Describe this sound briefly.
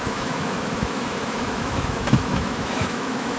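Honeybee buzzing on willow catkins, a steady close hum, which the beekeeper describes as bees incapacitated on contact with the flowers.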